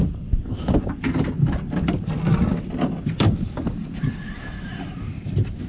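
Irregular clicks and knocks over a low rumble: handling noise of gear on a small fishing boat. The sound drops out for a moment at the very start.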